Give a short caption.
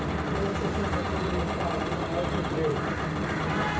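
Steady low hiss of a lit gas stove burner.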